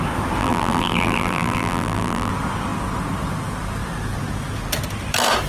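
Sharp metallic clink about five and a half seconds in, a tool touching down on metal, with a lighter tap just before it, over low, steady workshop room noise while a backlight LED is being soldered.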